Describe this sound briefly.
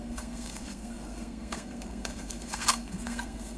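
Soft rustling and scattered light clicks of yarn and a crochet hook being worked through the holes of a wooden bag side, over a faint steady hum.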